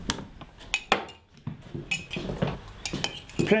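China mugs and cutlery clinking and knocking against a stainless-steel sink and draining board while washing up by hand: a run of short, sharp clinks at irregular intervals. A man's voice comes in near the end.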